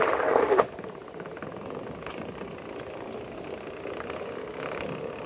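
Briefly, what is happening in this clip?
Onewheel Pint X rolling along a wooden boardwalk and gravel trail: steady tyre and ride noise with many quick clicks and rattles.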